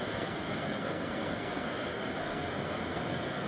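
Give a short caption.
Gas torch flame running with a steady, even rushing roar.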